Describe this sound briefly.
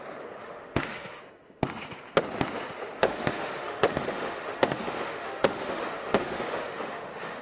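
Consumer aerial fireworks going off close by.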